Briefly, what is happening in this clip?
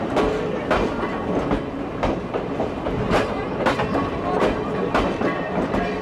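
Steady rumble of a train on the move.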